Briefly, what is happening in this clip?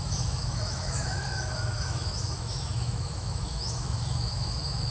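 Insects chirring steadily in a fast, pulsing high trill, over a low steady rumble, with a few faint short chirps here and there.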